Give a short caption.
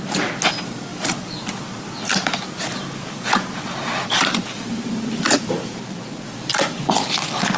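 White slime in a plastic tub being poked and squished by hand.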